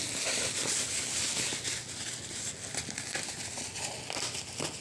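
Black bubble-wrap parcel packaging crinkling as it is cut and torn open. Several sharp crackles come from about three seconds in, the loudest a little after four seconds.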